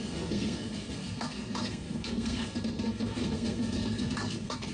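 Woks being tossed over high-flame gas wok burners: a steady low rumble under repeated sharp clanks and scrapes of metal ladles against the steel woks.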